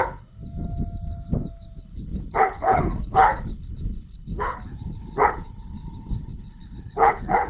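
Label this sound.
dog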